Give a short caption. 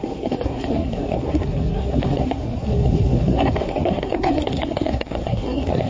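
Mountain bike ridden over rough ground: a steady rumble of tyres and wind noise with continual rattling clicks and knocks.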